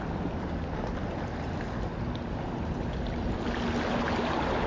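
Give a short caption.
Ocean waves washing over shoreline rocks, with wind buffeting the microphone.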